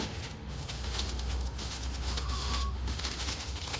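Aluminum foil crinkling in irregular crackles as it is pulled open and folded back from a rack of smoked ribs, over a steady low rumble.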